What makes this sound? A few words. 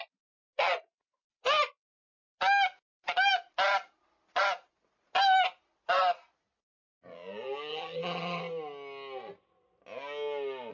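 waterfowl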